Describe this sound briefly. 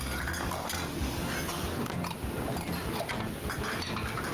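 Ceramic plates and bowls clinking and clattering as they are quickly stacked by hand, many small knocks over a steady background rumble of a working kitchen.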